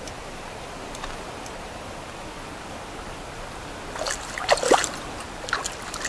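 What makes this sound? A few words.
fish splashing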